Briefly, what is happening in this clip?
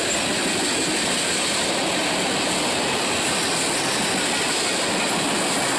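A CSX mixed freight train's cars rolling past with steady wheel-on-rail noise and clickety-clack.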